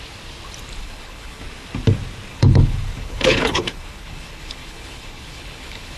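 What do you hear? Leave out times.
A canoe on the water: paddle strokes with a few irregular knocks and splashy swishes.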